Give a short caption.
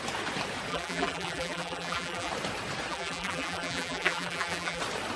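Steady hiss of water in the forest, with scattered light ticks and drips throughout.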